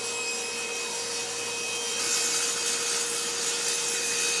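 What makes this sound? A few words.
power tools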